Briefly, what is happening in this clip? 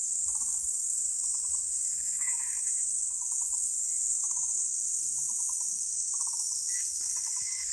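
Steady high-pitched insect trilling.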